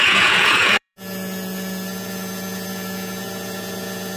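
About a second of rough, noisy sound cuts off abruptly. After a brief silence a steady hum takes over, with a strong low tone and a stack of fainter even tones above it.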